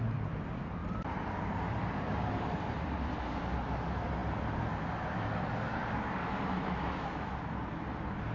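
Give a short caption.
Street traffic noise: cars passing on a road as a steady rushing rumble.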